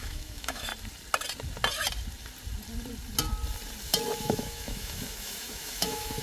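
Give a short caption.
Metal spoon scraping and clicking against a steel cooking pot and serving plates as chopped herbs and dried berries are spooned in and stirred, over a steady sizzle of ingredients frying in hot oil on a wood fire. The clicks come irregularly.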